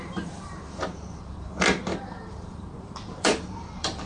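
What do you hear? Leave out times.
Scattered metal clicks and knocks of pliers and a handbrake cable against a steel Classic Mini rear subframe as the cable is worked through its guide.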